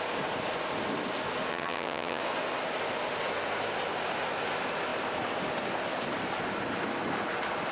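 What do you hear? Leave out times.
Caterpillar D8N bulldozer's six-cylinder turbo-diesel running steadily under load as it pushes a blade-load of dirt, with wind buffeting the microphone.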